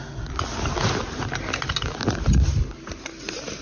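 Handling noise on carpet: scattered light clicks and soft scrapes, with one dull thump about two and a half seconds in.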